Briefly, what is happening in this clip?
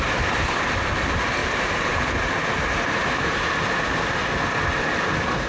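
Steady road and engine noise of a moving car, heard from inside the cabin: a continuous low rumble with a faint high hum over it.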